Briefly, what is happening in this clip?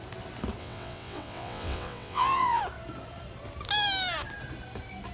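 British Shorthair kittens, almost five weeks old, mewing: three short, high-pitched mews that rise and fall, the last one the loudest.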